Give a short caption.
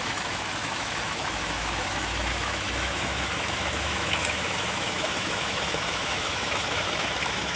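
Water of a pondless garden waterfall splashing down small stone ledges into its basin, a steady, even rush.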